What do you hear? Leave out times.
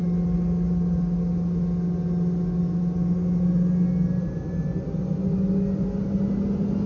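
Boeing 717-200's rear-mounted Rolls-Royce BR715 turbofans heard inside the cabin, running with a steady drone and whine.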